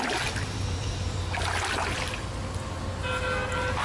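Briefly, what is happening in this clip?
Person wading into shallow ditch water.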